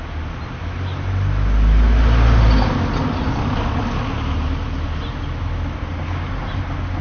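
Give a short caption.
Outdoor background ambience.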